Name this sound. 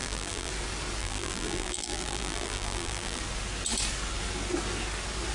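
computer mouse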